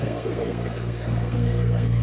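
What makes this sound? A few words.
motor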